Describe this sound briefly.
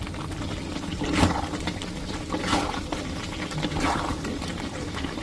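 Chicken in a creamy malai gravy simmering in a pan: a steady bubbling with irregular sharp pops.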